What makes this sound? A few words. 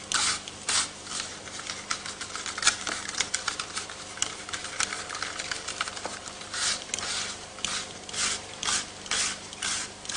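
percussion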